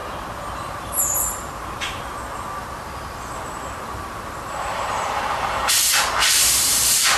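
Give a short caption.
Propane-oxygen cutting torch flame burning with a steady hiss.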